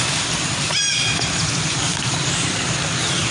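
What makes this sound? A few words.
animal call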